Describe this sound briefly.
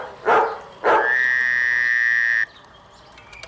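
Scale RC Land Rover Series III 109 crawler driving.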